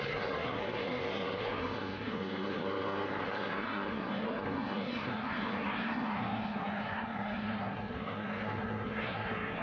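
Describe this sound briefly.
A P-51D Mustang and an A6M2 Zero, piston-engined propeller fighters, droning overhead through a display routine.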